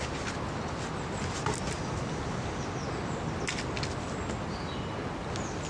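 Two sharp knocks of wood on wood, about two seconds apart with the first the louder, as logs are handled on a stacked-log fire reflector wall. Small birds chirp faintly near the end over a steady outdoor hiss.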